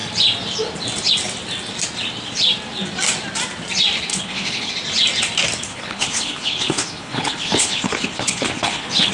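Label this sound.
bird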